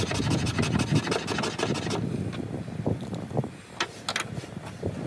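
Knife blade scraping a wooden stick in rapid strokes, shaving off fine tinder scrapings for a ferro rod. The scraping stops about two seconds in, followed by a few sharp clicks.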